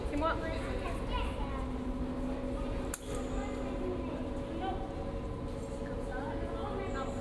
taormina cableway - mazzaro station
this cableway connects taormina with mazzaro bay. max 8 persons per cabin. people awaiting lift to taormina.
Taormina ME, Italy, November 2009